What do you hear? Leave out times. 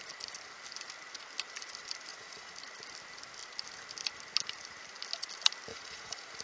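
Underwater coral-reef crackle: faint, irregular clicks and ticks scattered throughout, over a soft hiss and a steady faint high tone.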